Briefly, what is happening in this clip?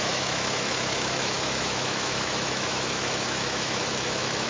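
Hot-air balloon burner firing into the envelope during inflation, a steady roar with no breaks, over a constant engine-like hum.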